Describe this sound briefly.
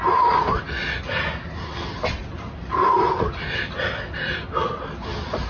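A man breathing hard through a set of push-up jacks.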